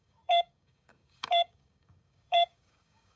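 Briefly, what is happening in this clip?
KERUI M120 motion-sensor welcome/alarm module beeping.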